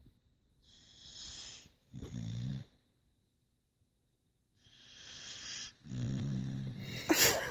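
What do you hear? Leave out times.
Staffordshire bull terrier snoring in deep sleep.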